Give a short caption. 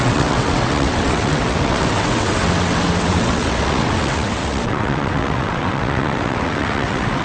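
City street ambience: a steady hiss of road traffic, shifting in character a few times.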